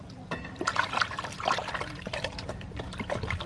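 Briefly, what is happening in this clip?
Water splashing and dripping in a metal basin as cut bitter gourd pieces are rinsed by hand, in irregular sloshes and trickles.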